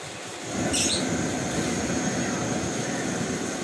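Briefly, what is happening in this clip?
Pot of water heating on a stove: a steady rushing noise from the burner and the water coming up toward the boil, with short high squeaks now and then.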